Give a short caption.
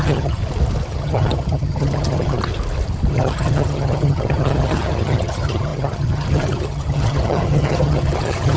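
Wind buffeting the microphone over the wash of sea water against a breakwater, rising and falling in gusts.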